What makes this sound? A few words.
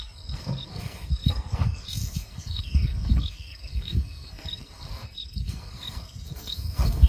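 insect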